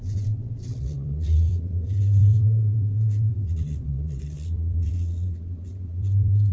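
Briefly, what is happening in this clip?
A Vikings Blade Chieftain double-edge safety razor scraping through stubble on the upper lip in about a dozen short strokes, shaving against the grain. A low rumble runs underneath.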